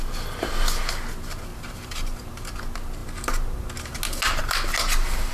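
MRE drink-powder pouch being handled and torn open: light crinkling and scattered sharp clicks of the packaging, with a quick run of clicks about three and a half to four and a half seconds in.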